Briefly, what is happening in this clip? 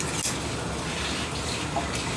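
Metal spoon clinking against a ceramic bowl and a stainless steel pot while fish paste is scooped into simmering stock: scattered sharp clinks.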